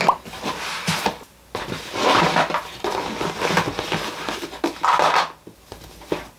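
Jute tote bag rustling as it is handled and packed, with a few light knocks of objects being picked up and put into it.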